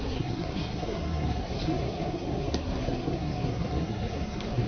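SMRT C151 metro train running at speed on elevated track, heard from inside the car: a steady rumble of wheels on rail with a steady high whine over it and a few faint clicks.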